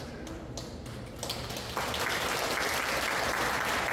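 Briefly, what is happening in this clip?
Audience applauding.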